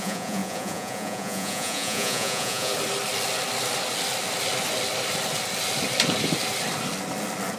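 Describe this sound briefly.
Willow-peeling machine running, its rotating drum stripping the bark off willow rods held into it.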